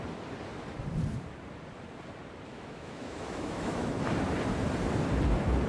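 Ocean surf: a steady rush of breaking waves and foaming water that swells louder over the second half, with a deep low rumble coming in near the end.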